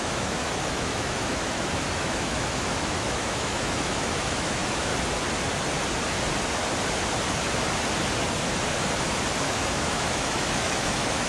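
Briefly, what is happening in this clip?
River rapids rushing over rock ledges.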